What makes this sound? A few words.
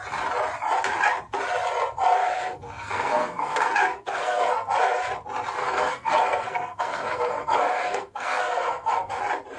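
ladle stirring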